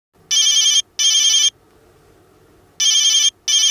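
Telephone ringing with a double ring: two short warbling rings, a pause of over a second, then two more.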